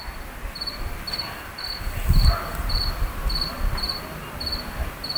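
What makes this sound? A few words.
cricket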